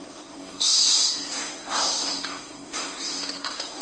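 Metal lathe's slides being locked up before a parting cut: a short metallic scrape about a second in, then a couple of fainter clicks, over a steady hum.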